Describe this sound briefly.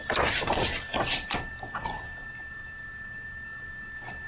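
Pages of a hardcover picture book being turned and handled: soft paper rustles and light clicks in two short spells.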